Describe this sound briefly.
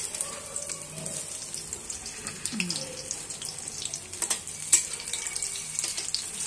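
Besan-battered onion rings deep-frying in hot oil in a steel kadhai.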